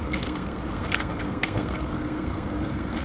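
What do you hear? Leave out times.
Spatula mashing and stirring wet minced-pork filling in a plastic bowl: irregular squishing and slapping with small clicks against the bowl, over a steady low hum.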